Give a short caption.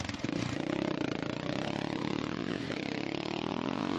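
A motorcycle engine running with a rapid even firing beat.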